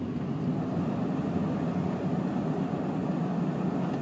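Steady low rumble of a running 2000 Honda Accord, heard from inside its cabin.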